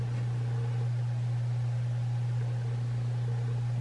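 A steady low hum with a faint hiss behind it, unchanging throughout, and no other sound.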